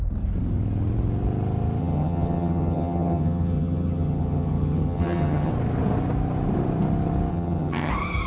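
Car engine running with its pitch sliding down and up, and wavy high tyre-squeal tones near the end, from a film soundtrack.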